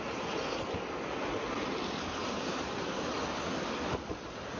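Train running along the rails: a steady rushing rumble of wheels on track, with a brief knock about four seconds in after which the sound drops a little and changes tone.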